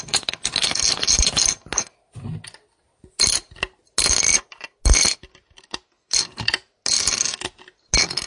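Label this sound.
LEGO bricks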